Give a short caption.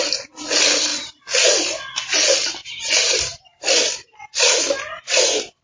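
Cow being milked by hand into a steel pail already partly full of milk.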